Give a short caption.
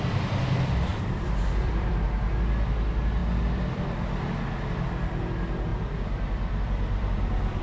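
Scania R-series truck's diesel engine running steadily.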